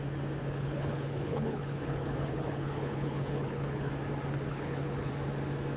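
Steady engine and road noise heard from inside a vehicle's cabin at highway speed, with a constant low drone.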